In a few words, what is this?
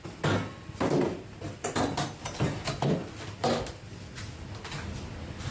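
crosscut sled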